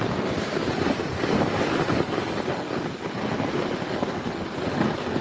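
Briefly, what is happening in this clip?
Toboggan ride down the track: a steady rush of wind buffeting the microphone over an uneven low rumble from the sled running on the track.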